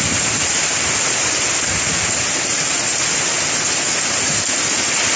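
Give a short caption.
Severe tropical storm: heavy rain and strong wind making a steady rushing hiss.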